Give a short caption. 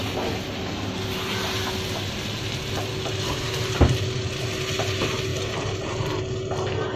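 Eggs and onions sizzling steadily in a non-stick pan over a medium gas flame while being stirred with a wooden spatula, with three light knocks of the spatula against the pan.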